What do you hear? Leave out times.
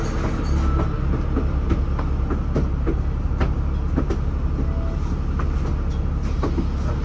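Cabin noise of a moving city bus: a steady, low engine and road rumble with irregular clicks and rattles from the bus body and fittings.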